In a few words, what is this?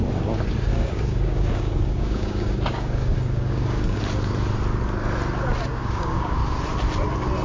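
clothes hangers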